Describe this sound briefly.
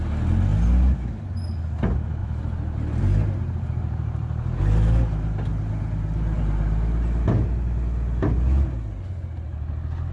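Dump truck's diesel engine running at a steady speed.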